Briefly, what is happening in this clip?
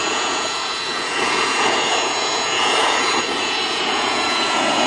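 eufy HomeVac H11 cordless handheld vacuum cleaner running, a rushing suction noise with a steady high-pitched motor whine. The rush shifts now and then as the nozzle is worked over crumbs on a leather car seat.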